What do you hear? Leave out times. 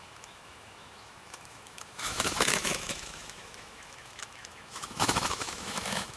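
Woodcock flushing from the leaf litter: after a long quiet stretch, a sudden burst of wing flapping and rustling leaves.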